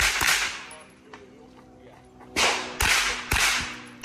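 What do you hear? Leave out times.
Pistol shots fired in four pairs.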